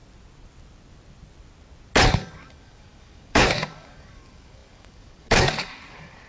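AR-15 rifle fired three times, about a second and a half and then two seconds apart; each shot is sharp and loud, with an echo dying away behind it.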